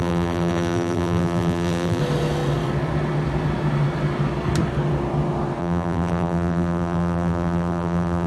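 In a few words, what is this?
wood lathe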